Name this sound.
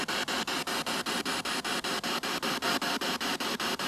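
spirit box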